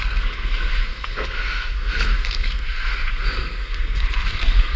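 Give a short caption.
Wind buffeting the microphone over water lapping and splashing around a stand-up paddleboard.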